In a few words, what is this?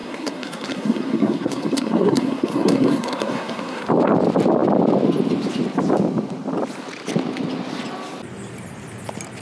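dry grass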